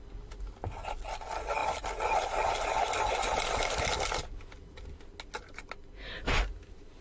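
A coloured pencil being sharpened in an all-steel pencil sharpener: a steady grinding for about three and a half seconds that stops suddenly, followed by a few light clicks and a single knock.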